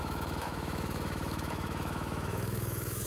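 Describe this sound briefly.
A small engine runs continuously under a ridden vehicle.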